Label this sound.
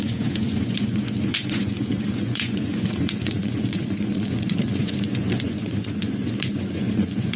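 crackling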